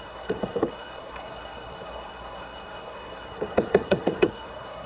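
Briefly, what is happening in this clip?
A metal spoon scooping powder from a glass jar into a plastic blender cup, making several bursts of quick knocks and taps as it is knocked against the jar and cup.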